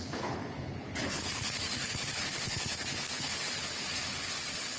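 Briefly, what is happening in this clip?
Two-torch automatic linear welding machine arc welding.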